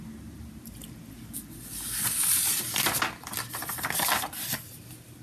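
A picture book's paper pages being turned and handled: a rustle starting about one and a half seconds in and lasting about three seconds, with two sharper paper flaps, the second near the end.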